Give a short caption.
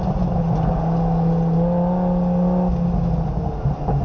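Dodge Viper GTS race car's V10 engine heard from inside the cabin, revving up under acceleration and dropping back off the throttle again and again.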